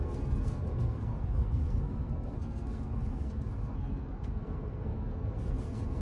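Interior noise of a Mercedes-Benz R350 4matic on the move: a steady low rumble of road and tyre noise with the engine running underneath, no knocks or odd noises standing out.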